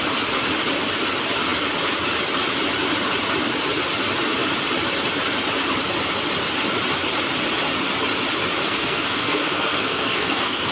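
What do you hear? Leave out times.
Small waterfall pouring over boulders into a rock pool: a steady rush of falling water.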